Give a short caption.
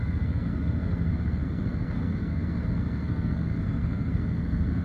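Off-road vehicle engine idling steadily inside a rock tunnel.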